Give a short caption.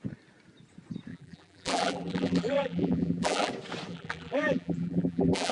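Rifle fired close by in a shooting stage.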